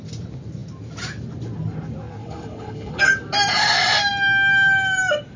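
A rooster crowing once, about two and a half seconds in. It opens with a short rough note and ends in a long, loud, steady held note that drops off sharply at the close.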